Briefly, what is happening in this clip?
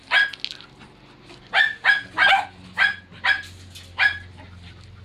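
Several kennelled dogs barking in short, sharp barks, in bursts.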